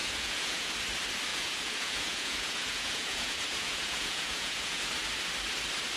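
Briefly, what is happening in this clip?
Water pouring in a thin sheet over a low concrete dam into the pool below: a steady, unchanging rush of falling water.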